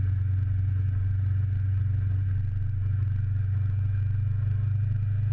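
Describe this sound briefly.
Motorcycle engine heard close up from the bike's own handlebars, running continuously under way.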